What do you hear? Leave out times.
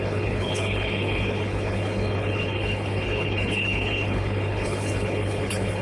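Steady low mechanical hum in a small room, with a few faint light clicks.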